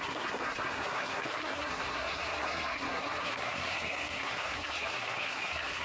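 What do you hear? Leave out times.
Brown stew chicken bubbling at a steady boil in an open pot as the gravy cooks down to thicken.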